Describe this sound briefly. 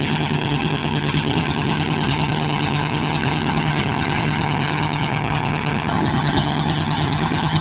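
Single-cylinder diesel engine of a two-wheel power tiller running steadily under load, a fast, even chugging, as its cage wheels drive it through flooded paddy mud.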